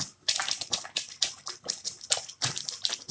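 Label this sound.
bubbling porridge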